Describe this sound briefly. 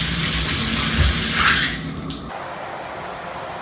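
A shower head spraying water into a tiled tub.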